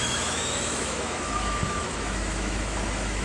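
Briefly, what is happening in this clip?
Military backhoe loader running at a demolition site, with a low engine rumble.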